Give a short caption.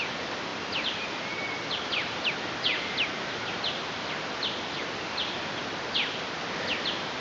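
Birds calling in the bush before dawn.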